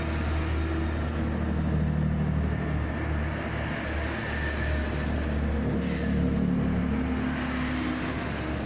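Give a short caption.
Class 166 Turbo diesel multiple unit pulling out past the platform, its underfloor diesel engines running under power with a steady low drone over wheel and rail noise.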